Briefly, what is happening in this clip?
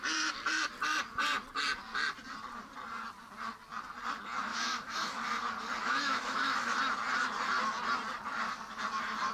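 A large flock of domestic ducks, mostly Pekins, quacking together in a continuous chorus.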